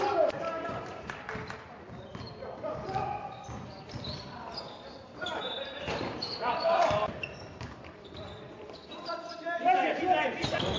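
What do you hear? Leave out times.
Live sound of an indoor basketball game in a gym: the ball dribbled and bouncing on the hardwood court, with players shouting and calling out, all echoing in the large hall.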